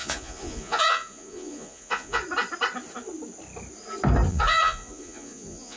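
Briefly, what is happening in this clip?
Hens clucking and cackling.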